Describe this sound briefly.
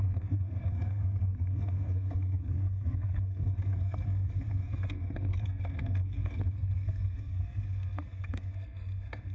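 Steady, loud low rumble of a bicycle riding over city pavement, picked up by a seat-post-mounted GoPro Hero 2.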